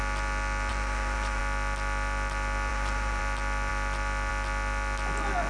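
Steady electrical mains hum in the audio line, with many even tones held, and faint ticks about once a second. A faint, brief voice-like sound comes near the end.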